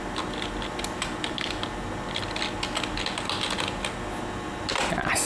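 Computer keyboard being typed on: faint, irregular runs of key clicks as a file name is entered.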